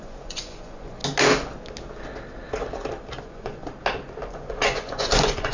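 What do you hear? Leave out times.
A cardboard keyboard box being slit open and its flaps opened by hand: irregular scrapes, taps and knocks of cardboard.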